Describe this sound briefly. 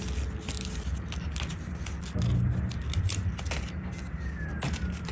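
Small handling noises over a low steady hum: scattered light clicks and rustles.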